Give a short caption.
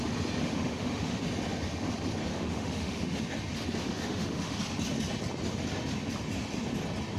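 Passenger coaches of an Indian Railways express rolling past close by: a steady rumble of wheels on track, with the wheels clattering over the rails.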